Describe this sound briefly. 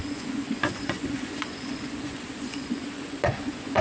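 Scattered sharp knocks and two longer stretches of scraping, rustling noise over a steady low hum.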